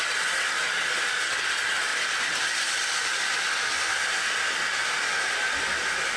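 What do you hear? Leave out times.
A steam locomotive venting steam.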